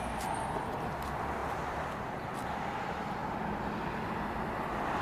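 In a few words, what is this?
road traffic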